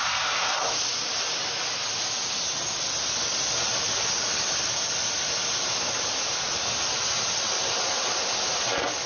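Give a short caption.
Steady machine hum.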